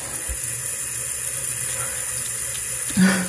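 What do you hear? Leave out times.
Water running steadily from a tap into a bathroom sink.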